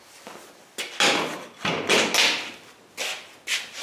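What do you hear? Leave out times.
Steel parts being handled: a series of sharp knocks and clanks.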